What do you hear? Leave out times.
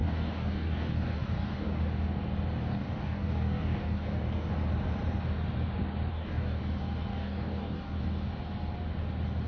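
Low, steady hum of marine diesel engines from a large container ship and the small boat running alongside it as they pass close by.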